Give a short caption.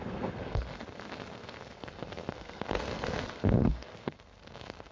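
Television static: a steady hiss of white noise with scattered crackles and sharp clicks.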